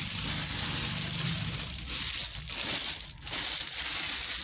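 Gravel chippings scraping and rattling as they are raked and spread by hand over a pit floor, with a short pause about three seconds in.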